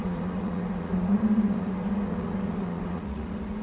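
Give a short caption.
Microwave oven running with a steady hum.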